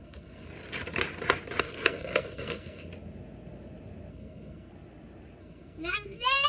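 A run of quick plastic clicks and rattles as a child works a toy car at the base of a plastic car track. Near the end comes a loud, high-pitched child's shout that rises and is held.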